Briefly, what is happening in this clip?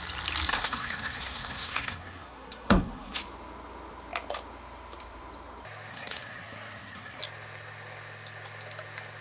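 Kitchen sounds in several short cuts: water running, with scattered clinks and knocks of a pot and utensils.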